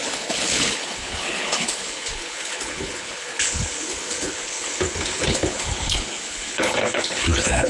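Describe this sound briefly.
A plastic bread bag crinkling as it is handled, a few light clicks and knocks.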